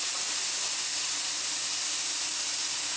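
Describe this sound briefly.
DR40 pile drilling rig running steadily at a construction site: a continuous loud hiss over a low engine hum.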